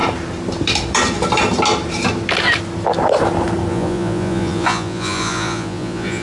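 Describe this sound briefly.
Scattered light clinks and knocks of crockery and utensils being handled, over a faint steady hum.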